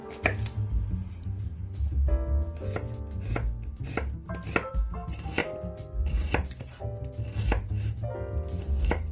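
Chef's knife slicing a raw onion into strips on a bamboo cutting board: a steady series of crisp knife strikes against the board, roughly one or two a second.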